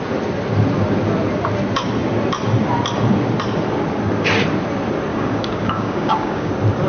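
Okra deep-frying in a large iron kadai: a steady sizzle of hot oil, with a metal strainer clicking against the pan several times about half a second apart and scraping louder a little past halfway.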